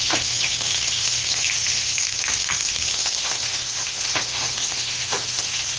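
Oil sizzling steadily under battered pollack fillets pan-frying on an electric griddle, with scattered pops and crackles.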